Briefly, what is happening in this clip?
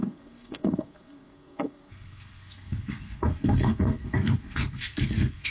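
Workshop handling noise: irregular knocks, clicks and metallic clatter as wooden box parts and steel bar clamps are handled and tightened on a wooden workbench.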